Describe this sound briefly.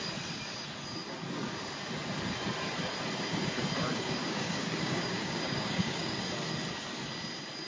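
Santa Fe 3751, a 4-8-4 steam locomotive, standing in steam with a steady low roar and hiss and a thin, steady high whine.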